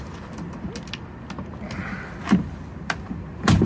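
Handling noise as a container is worked open: scattered clicks and knocks with a short rustle about two seconds in, and the loudest knock near the end.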